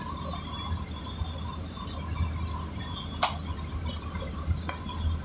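City bus in motion, heard from inside the cabin: a steady low rumble and hiss of engine and road noise, with a single sharp click a little past the middle.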